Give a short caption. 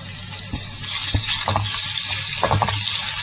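Crushed garlic sizzling in hot oil in a nonstick pan.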